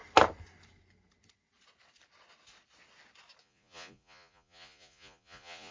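Two short, sharp knocks right at the start, the second the loudest, then faint rustling and small clicks as fingers push servo wires down into a foam RC plane fuselage.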